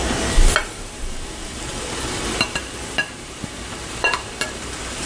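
A fork clinking and scraping against a frying pan while stirring noodles, about half a dozen sharp clinks spread out, the loudest about a second in.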